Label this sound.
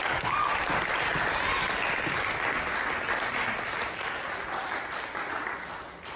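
audience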